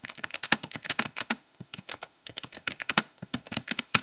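Computer keyboard typing: a quick, uneven run of key clicks, with a brief lull about two seconds in.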